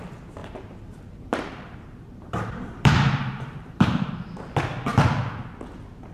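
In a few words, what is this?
basketball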